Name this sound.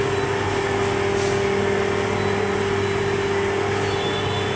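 mechanical hum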